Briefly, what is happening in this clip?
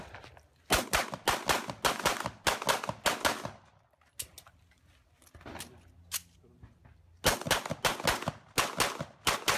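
A shot-timer start beep.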